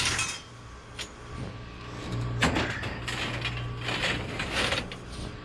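Scrap metal pipe and rods clattering and scraping together as they are pulled from a tangled pile, in several separate rattling bursts with a sharp clank near the end. A steady low hum runs underneath.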